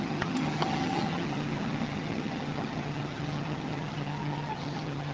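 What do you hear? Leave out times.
Steady outdoor background noise with a low drone.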